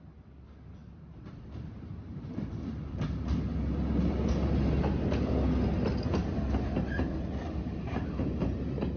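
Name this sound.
train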